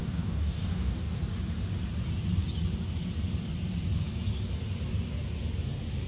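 Low, steady outdoor rumble of open-air background noise, with a few faint high bird chirps about a half and two and a half seconds in.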